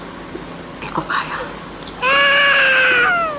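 A single drawn-out, high-pitched cry lasting just over a second, holding its pitch and then sliding down at the end, after a few faint clinks and small mouth sounds.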